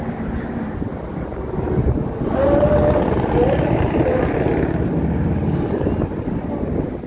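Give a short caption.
CSX freight train rolling past, its wheels rumbling steadily on the rails.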